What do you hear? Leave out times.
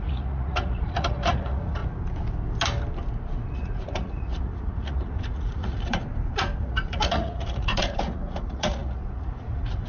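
A screwdriver working the terminal screws of a mechanical time switch to free its wires: scattered small metallic clicks and taps, a few louder ones, at irregular intervals over a steady low rumble.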